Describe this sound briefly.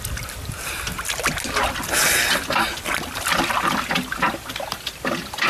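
River water splashing and sloshing around a man wading chest-deep and working his hands at the surface.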